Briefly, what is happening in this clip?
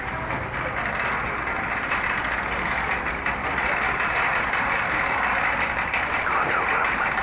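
Shop background sound: indistinct voices over a steady rattling, clattering noise, scattered with many small clicks.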